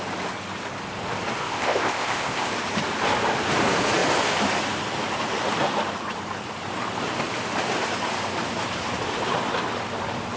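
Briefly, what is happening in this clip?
Sea waves washing in.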